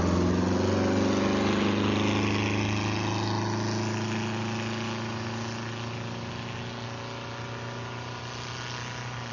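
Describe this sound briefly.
Classic diesel transit buses driving off one after another on a wet road: engines running and pulling away, with tyre hiss on wet pavement.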